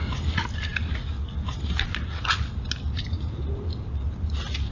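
Small clicks and scrapes of plastic and metal as a Sony 2R-29 pocket transistor radio is taken apart by hand, its circuit board being worked out of the case. The sharpest three clicks fall between about two and three seconds in.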